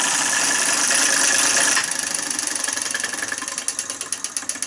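Empire B33 electromagnetic solenoid toy engine running with a loud, dense clatter. About one and a half seconds in, the clatter drops away into a string of sharp mechanical clicks that slowly space out and fade.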